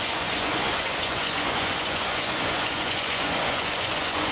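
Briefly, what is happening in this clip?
Automatic facial tissue production line running: a steady, dense, hissing clatter of the conveyor and machinery, with a faint hum underneath.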